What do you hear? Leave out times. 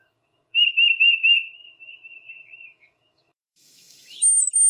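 Tufted titmouse calling: first two runs of quick whistled notes.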